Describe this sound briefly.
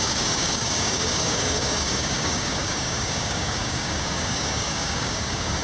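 Steady heavy rain falling: an even, unbroken hiss of downpour.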